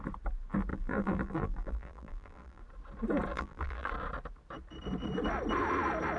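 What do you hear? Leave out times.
The RC boat's small electric motor is run out of the water. It buzzes with an unsteady, wavering pitch and a faint high whine over it, stops, and starts again after some clicks and knocks of handling. The boat has taken on water, which the owner thinks got inside the control unit.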